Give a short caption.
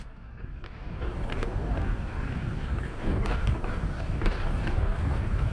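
Mountain bike riding a dirt trail: wind buffeting the camera microphone and tyres rolling over dirt and leaves, with frequent clicks and knocks from the bike rattling over bumps.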